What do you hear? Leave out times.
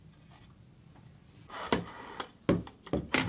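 Rotary-dial telephone being dialled.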